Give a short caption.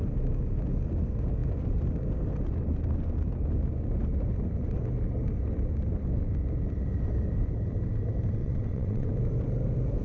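Motorcycle riding at steady speed: wind rushing over the camera microphone over the steady running of a 2018 Honda Africa Twin DCT's parallel-twin engine.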